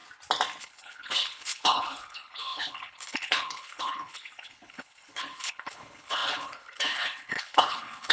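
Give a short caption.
Metal slotted spatula scraping and knocking against a metal wok while stir-frying sliced shallots, garlic and ginger in ghee.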